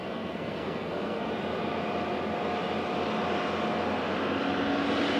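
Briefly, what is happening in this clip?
Steady engine noise with a low hum that grows gradually louder.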